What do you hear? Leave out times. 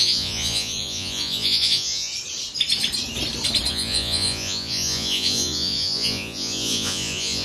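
A group of European goldfinches twittering and singing together: a dense, unbroken chorus of many overlapping high chirps and quick trills.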